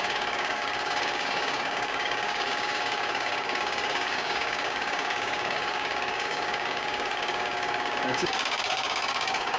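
Film projector running: a steady, quiet mechanical whir with a fast tick, turning louder and busier for about a second near the end.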